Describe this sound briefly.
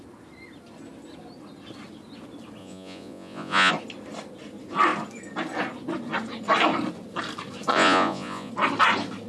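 Puppies barking while they play-fight.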